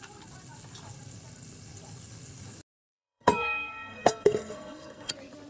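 A pot of curry simmering with a steady bubbling hiss. After a short cut to silence a little before halfway, a metal ladle strikes the metal pot several times, each clink ringing on.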